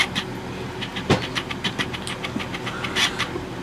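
Wet green slime squelching and clicking in quick little pops as hands squeeze it and pull it up out of a pan, with a louder slap about a second in.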